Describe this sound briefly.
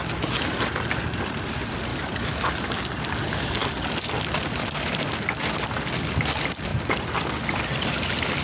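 Steady rushing noise with scattered crackles and ticks: wind and handling noise on a handheld camera's microphone as it is carried along a dirt road.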